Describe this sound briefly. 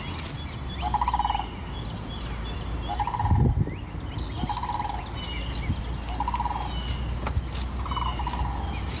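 Birds calling in the undergrowth.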